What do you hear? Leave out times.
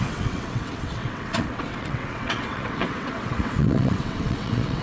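Narrow-gauge electric tram pulling away and gathering speed, heard from on board. The motor's whine rises in pitch as it speeds up, while the wheels click and rattle over rail joints and points.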